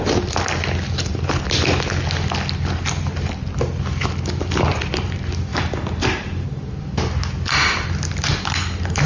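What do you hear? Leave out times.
Hands squishing and stretching slime with small beads mixed in: sticky crackles and sharp pops from trapped air, coming at irregular intervals.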